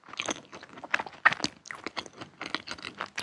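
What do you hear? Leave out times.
Close-miked chewing of a chocolate-coated éclair filled with vanilla cream: many quick, crisp crunches as it is bitten and chewed.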